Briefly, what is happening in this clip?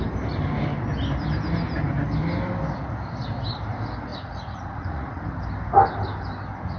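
Small birds chirping faintly over a steady low outdoor rumble, with a few short, sharp dog barks.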